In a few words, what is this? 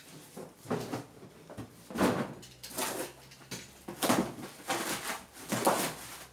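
plastic packaging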